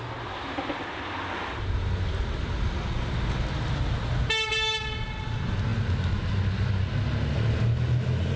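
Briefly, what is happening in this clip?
Cars accelerating past one after another, engines revving up through the gears.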